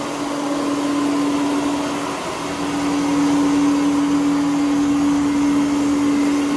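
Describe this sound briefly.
Ecovacs Deebot OZMO T8+ robot vacuum cleaning carpet.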